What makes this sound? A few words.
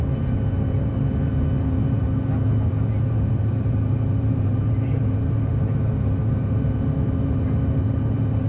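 jet airliner cabin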